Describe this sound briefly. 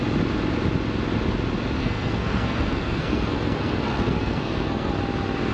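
Triumph Scrambler 1200 XC parallel-twin engine running under way, heard over wind and road noise.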